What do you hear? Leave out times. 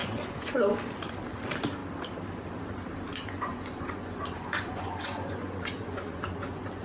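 A person chewing crunchy-coated fried chicken with the mouth closed and licking their fingers: scattered wet mouth clicks and smacks.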